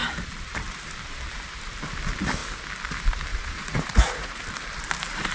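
Steady rain falling, with scattered drips and taps.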